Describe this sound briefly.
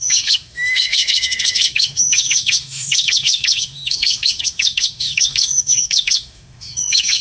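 Bar-winged prinia (ciblek) singing energetically.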